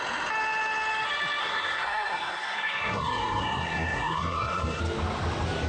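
Scale RC fire trucks' sound modules: a two-tone siren alternating between two pitches, then, about three seconds in, a wailing siren that falls and then rises over a low diesel engine rumble.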